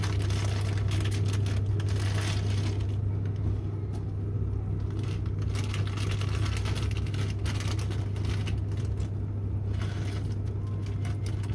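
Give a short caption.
Saucepan of water heating on an electric hob with a block of instant noodles in it: a steady low hum with scattered small ticks and clinks.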